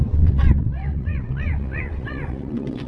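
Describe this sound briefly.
Uneven low rumble of wind on the microphone outdoors.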